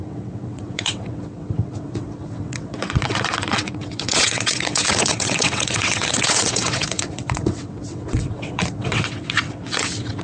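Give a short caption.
Clear plastic film being peeled and torn off a cardboard cosmetics box.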